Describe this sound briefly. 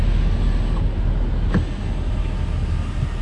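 Vehicle rolling slowly with a steady low rumble, broken by three sharp clicks.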